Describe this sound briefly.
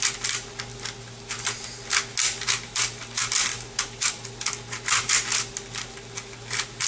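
A 3x3 Rubik's Cube being turned quickly by hand: irregular runs of sharp plastic clicks and clacks as the layers are twisted round.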